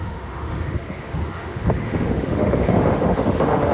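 Wind rushing over a phone's microphone while riding a spinning chain swing ride: a low, rumbling rush that dips for the first couple of seconds and swells again after about two seconds, with voices faint underneath.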